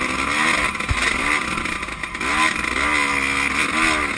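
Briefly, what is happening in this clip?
Dirt bike engine under hard riding, close up, revving up and down over and over in rising and falling pitch as the rider works the throttle and gears, over a steady hiss.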